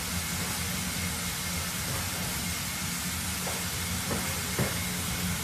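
Steady background hiss with a faint low hum: room tone, with two faint soft ticks about four and four and a half seconds in.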